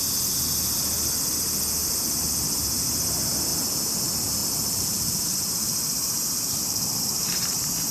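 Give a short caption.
Steady, high-pitched chorus of summer insects, an unbroken shrill drone.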